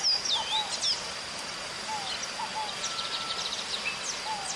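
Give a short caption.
Maritacas (small green parrots) calling: bursts of short, high, downward-sliding chirps with a few quieter lulls, over a steady thin high tone.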